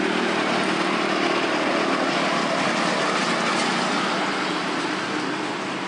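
A motor's steady drone with a low hum, strongest at first and fading over the following seconds, over an even background hiss.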